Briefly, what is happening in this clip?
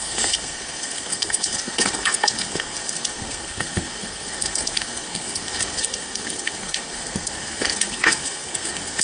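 Plastic spatula stirring a thick cocoa-and-starch paste in a small glass bowl: faint, irregular clicks and scrapes of the spatula against the glass, with one louder tap late on.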